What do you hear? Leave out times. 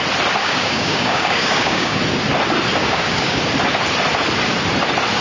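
Long freight train of bogie wagons rolling steadily past, a loud continuous rumble and clatter of wheels on rail.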